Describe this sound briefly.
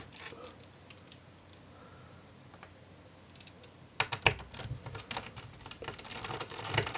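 Small Phillips screwdriver backing screws out of a plastic laptop base: runs of light, rapid clicks and ticks as the driver turns and the screws come loose and are set down on the desk, with quiet pauses between screws.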